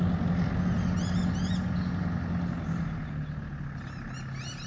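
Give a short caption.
Four-wheel drive being driven along a dirt bush track: engine running steadily with tyre noise on the gravel and dirt.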